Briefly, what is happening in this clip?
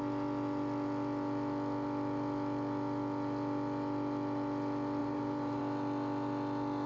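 Milwaukee transfer pump running steadily with a motor whine, pumping condensate water out of an HVAC drain pan into a sewer trap.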